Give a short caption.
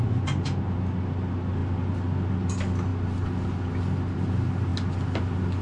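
Light clicks and rustles of electrical wires being handled and worked down through a boat cabin's wall, over a steady low hum.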